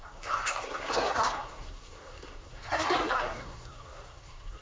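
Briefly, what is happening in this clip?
A person wading through cold, knee-deep water in a flooded mine tunnel: each stride sloshes and splashes.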